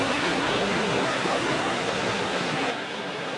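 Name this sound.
river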